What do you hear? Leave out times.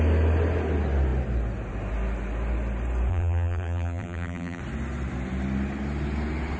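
Fire brigade vehicles' engines pulling away and driving past.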